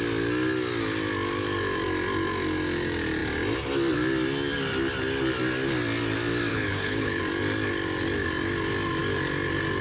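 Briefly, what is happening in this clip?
Off-road motorcycle engine running under constantly changing throttle.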